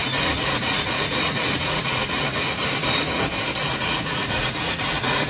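Steady static-like hiss, like white noise, with no distinct events in it.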